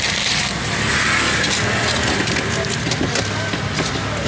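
Light clicks, knocks and rustling inside a car, with a low steady hum from the idling engine underneath.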